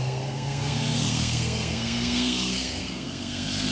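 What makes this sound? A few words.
motorcycle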